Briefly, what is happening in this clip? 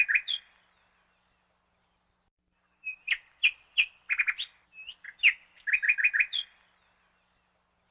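Recorded birdsong looped as a soundtrack.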